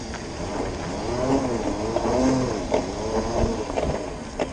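Segway electric drive whining as it rolls along a bumpy dirt track, its pitch rising and falling in waves with speed, over steady wind noise and a few knocks from the ground.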